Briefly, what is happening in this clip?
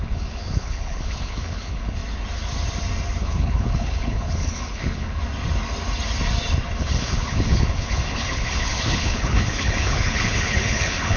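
LNER Peppercorn A1 Pacific steam locomotive No. 60163 'Tornado' and its coaches passing close by, growing steadily louder as they approach, with wheels clacking over the rails and a hiss of steam.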